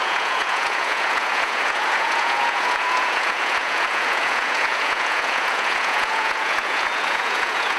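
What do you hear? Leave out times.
Large audience applauding steadily and loudly without a break, with a few faint voices calling out above it.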